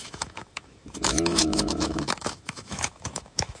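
Small plastic clicks and taps as an SD card is pushed into the slot of a Holley handheld dash display. A short hummed voice sound comes a little after a second in.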